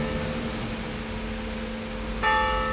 Saint Laurent dAigouze - Place de la République.
The Bells, minidisc recording from 1999.